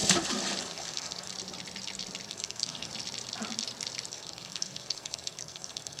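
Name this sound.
running water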